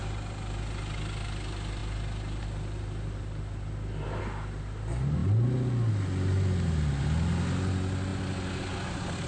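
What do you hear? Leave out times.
Audi R8 with an Armytrix F1 exhaust heard from inside the cabin.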